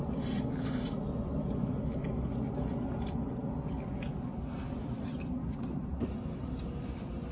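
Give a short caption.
A steady low vehicle rumble that swells and eases off over the stretch, with faint chewing and small clicks of wooden chopsticks against a takeout container of noodles.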